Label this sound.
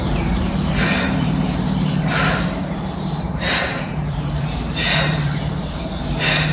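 breathing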